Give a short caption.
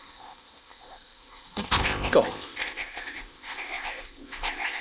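Scattered clicks and knocks of a baitcasting reel and fishing gear being handled.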